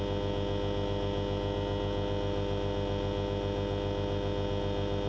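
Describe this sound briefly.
Alisport Silent-in motorglider's engine and propeller running steadily under power, a constant drone heard from inside the cockpit.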